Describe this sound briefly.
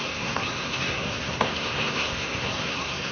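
Thick fish-curry gravy bubbling and sizzling in a pan while a metal spatula gently stirs it through the fish pieces.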